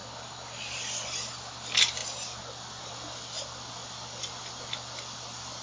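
Steel tape measure being pulled out and held along a cord: a soft rustle about half a second in, a sharp click about one and a half seconds in, then a few faint ticks.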